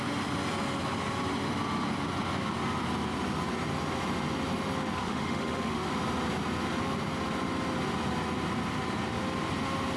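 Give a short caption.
Komatsu PC800LC hydraulic excavator working a digging and loading cycle: a loud, steady diesel engine drone with higher tones that waver slightly in pitch as the machine works.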